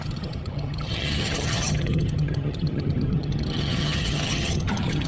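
Spinning reel being cranked in short spells, a fine rapid clicking, under wind noise on the microphone.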